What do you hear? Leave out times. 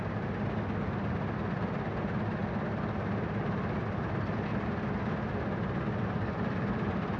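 Dashmesh 9100 combine harvester's diesel engine and machinery running steadily, a loud, even drone heard from the open driver's cab.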